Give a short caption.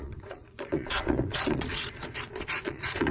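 Socket ratchet clicking in quick runs as a bolt is wound in.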